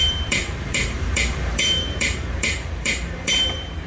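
Built-in metronome of a Yamaha PSR-E360 keyboard clicking steadily, about two and a half beats a second, through the keyboard's speakers. Every fourth click is a brighter accented tone marking the first beat of each bar of four.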